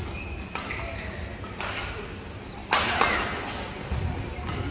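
Badminton rackets striking the shuttlecock in a fast doubles rally: sharp cracks about a second apart, the loudest about two and a half seconds in, over a low arena hum.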